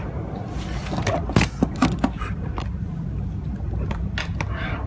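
Scattered clicks and knocks of pens and paper being handled on a desk, with one sharp knock about one and a half seconds in and brief paper rustles, over a steady low hum.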